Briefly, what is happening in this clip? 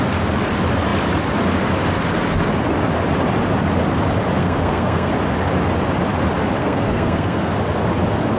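Shallow mountain creek rushing over stones and small cascades: a steady, even rush of water.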